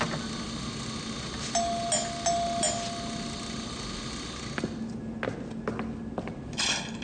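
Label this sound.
doorbell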